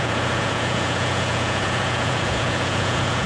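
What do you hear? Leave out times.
KiHa 183 series diesel railcars idling at a station platform, a steady low diesel drone.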